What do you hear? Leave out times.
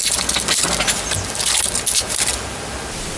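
Wooden straight-razor handle scales being handled and pulled apart.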